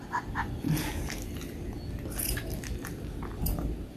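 A few faint, wet mouth clicks from a small Poodle-Bichon mix dog panting with its tongue out; otherwise near silence.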